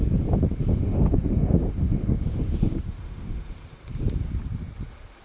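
Crickets chirping steadily in a fast pulsing trill, over a low rumbling noise that dies down in the last couple of seconds.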